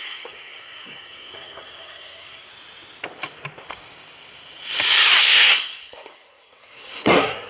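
Xplode Swirl rocket being fired: a click as the jet torch lights it, the fuse hissing steadily for about three seconds with a few small crackles, then the rocket's loud rushing whoosh as it leaves the stand. About two seconds later comes a sudden bang as the shell bursts, meant to give a brocade effect.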